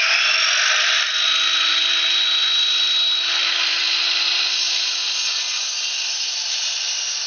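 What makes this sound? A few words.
miter saw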